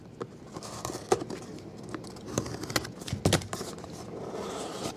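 Scissors cutting the seal tape on a cardboard trading-card box, then the box handled and opened: a string of sharp clicks and knocks, loudest about three seconds in, with soft rustling near the end.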